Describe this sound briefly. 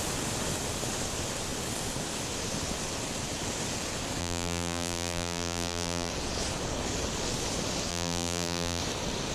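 Vulkan Bengal Fuego Mix Bengal flame fountains burning together with a steady, loud hiss.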